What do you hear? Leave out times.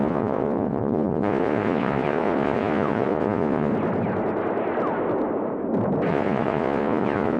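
Dense, unbroken battle gunfire: machine-gun bursts and single shots running together throughout.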